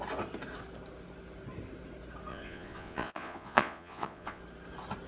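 Chef's knife slicing through cucumber onto a plastic cutting board: a handful of sharp knocks on the board in the second half, over a steady low hum.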